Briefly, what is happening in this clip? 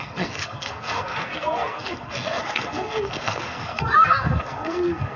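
Scattered voices and a laugh.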